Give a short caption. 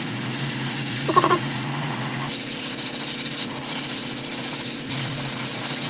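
Airbrush compressor humming steadily while the airbrush sprays paint with a hiss.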